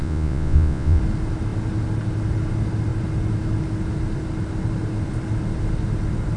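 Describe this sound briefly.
Steady low rumble and hum inside the cabin of an ANA Boeing 777-200 airliner.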